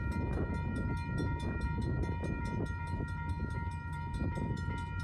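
A railroad crossing bell rings rapidly and steadily while a freight train of covered hopper cars rolls through, its wheels rumbling and clanking on the rails.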